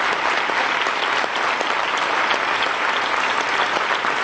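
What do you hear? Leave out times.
An audience applauding steadily and at an even level for about half a minute, welcoming a speaker who has just been introduced.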